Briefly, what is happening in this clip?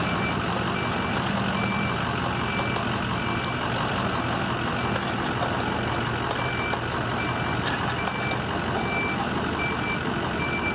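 IHI 35N-3 mini excavator's Yanmar diesel running steadily under hydraulic work as the machine slews and moves.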